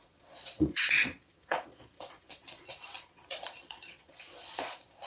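A dog's footsteps on a laminate floor: claws clicking and paws thudding as it moves about, with two louder thumps about half a second in, then lighter scattered clicks.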